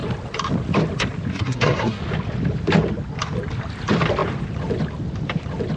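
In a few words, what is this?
boat hull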